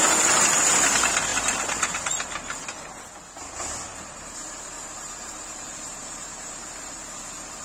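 DT-75 crawler tractor's diesel engine running loud and close with its engine bay open, no side panels fitted. About two and a half to three and a half seconds in it falls away as the tractor moves off, then runs on steadily at a lower level.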